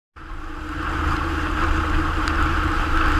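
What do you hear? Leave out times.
A sailing yacht motoring along: its engine running with a steady low hum, under the rush of water breaking along the hull.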